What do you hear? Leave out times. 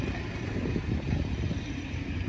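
BR Class 14 diesel-hydraulic locomotive D9526 working past.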